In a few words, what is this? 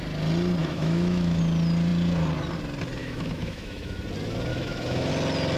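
truck engine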